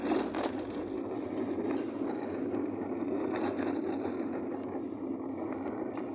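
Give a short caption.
Steady road and engine noise heard inside a moving car's cabin.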